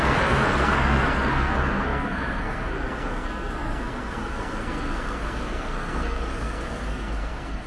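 City street traffic: vehicles running past in a steady low rumble, with one passing close and louder about half a second in.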